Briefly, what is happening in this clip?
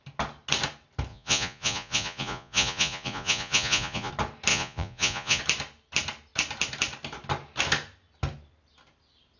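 Deutsche Underwood portable typewriter being typed on: rapid runs of typebars striking the platen.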